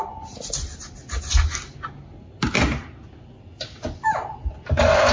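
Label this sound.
citrus juicer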